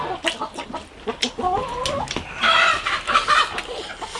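Chickens clucking, with one louder, longer squawk a little past the middle, among scattered sharp clicks of chopsticks against bowls.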